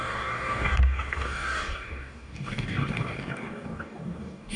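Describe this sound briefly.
Scuba regulator breathing heard underwater through a GoPro housing.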